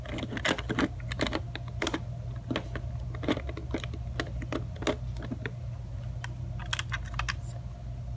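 LEGO bricks and plates clicking and clacking as hands press pieces onto a brick build, in irregular taps, over a steady low hum.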